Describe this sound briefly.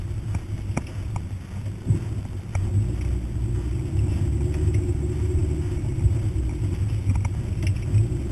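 Hummer SUV driving slowly over a rough desert dirt trail: a steady low engine drone with scattered knocks and rattles as it bumps over the uneven ground.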